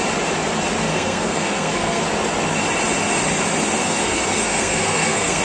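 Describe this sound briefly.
Belt-driven metal lathe running steadily, its chuck spinning while it machines a metal part.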